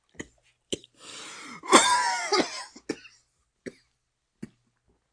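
A man coughing hard from the burn of ghost pepper hot sauce. The loudest cough comes about one and a half seconds in, after a breath in, with a few short sharp sounds around it and a low breathy sound near the end.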